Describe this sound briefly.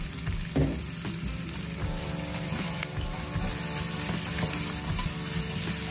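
Sliced onions sizzling in melted butter in a stainless steel pot as they are stirred with a wooden spatula. The spatula knocks against the pot now and then.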